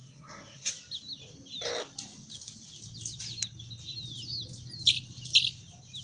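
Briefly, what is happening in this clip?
Desi chicks peeping constantly in short, high, falling chirps, with a hen's occasional clucks and a few sharp clicks.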